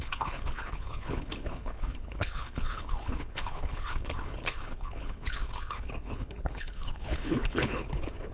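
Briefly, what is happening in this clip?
Frozen white ice being bitten and chewed close to the microphone.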